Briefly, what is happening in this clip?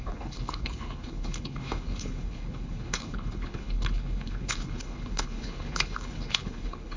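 A person biting and chewing a crumbly green cookie close to the microphone: many short clicks and crunches at an irregular pace, over a steady low hum.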